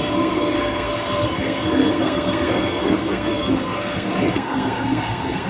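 Old package-type air-conditioning unit running, its three-phase screw compressor giving a steady mechanical drone with a thin, steady whine on top.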